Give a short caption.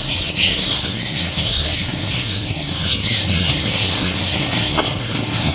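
Several birds chirping and calling, many short high chirps overlapping throughout, over a steady low rumble.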